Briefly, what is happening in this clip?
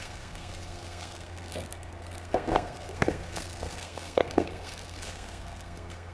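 Packaging handling: a thin plastic bag crinkling as it is pulled off an angle grinder, and the grinder and cardboard box being moved.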